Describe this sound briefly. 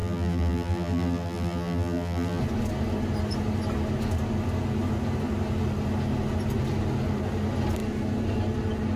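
Diesel engine of a Tigercat 234 knuckleboom log loader running steadily at a constant speed.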